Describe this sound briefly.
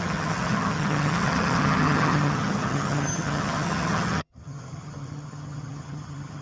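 Diesel engine of a Tadano rough-terrain crane running loudly and steadily with a low hum.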